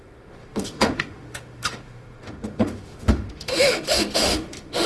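Sharp clicks and knocks of metal parts being handled as a replacement tanning bed ballast is lined up on its metal mounting base, coming faster and louder in the last second and a half.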